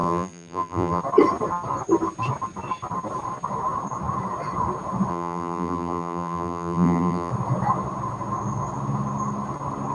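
Steady background hum on a video-call line, with a thin steady tone in it. Several short clicks and knocks fall in the first few seconds, the loudest about one and a half seconds in, typical of handling a desk, mouse or headset.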